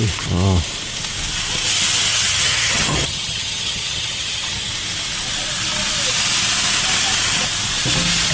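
Marinated beef steaks sizzling on a hot grill grate, a steady hiss that grows louder for about a second and a half about one and a half seconds in.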